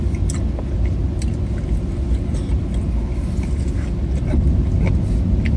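Two people eating soft-serve Blizzards with plastic spoons: scattered small clicks of spoons against paper cups, and mouth and chewing sounds, over a steady low rumble.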